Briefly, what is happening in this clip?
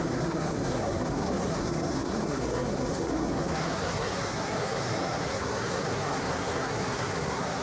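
Steady rush of a ferry's wake churning along the hull, over the low drone of the ship's engines.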